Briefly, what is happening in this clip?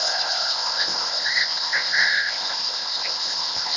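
Insects chirring in one steady, high, even drone.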